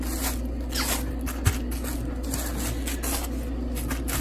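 Hand pressing and rubbing a flounder fillet into dry fish-fry breading inside a plastic bag: soft crinkling of the plastic and gritty scraping of the coating, with one small knock about one and a half seconds in. A faint steady low hum runs underneath.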